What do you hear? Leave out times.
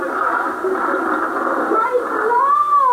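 Indistinct voices from a VHS home video heard through a television speaker, thin and muffled.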